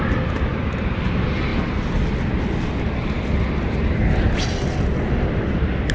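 Strong wind buffeting the microphone: a steady low rumble, with a couple of brief clicks in the second half.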